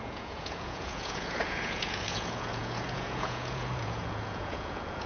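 Steady outdoor background rumble with no train passing. A low engine-like hum swells for a second or two in the middle, and a few faint clicks come about one and a half to two and a half seconds in.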